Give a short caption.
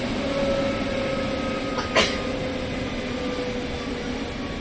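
Hankyu electric commuter train running, heard from inside the driver's cab: a steady rumble of wheels on rail.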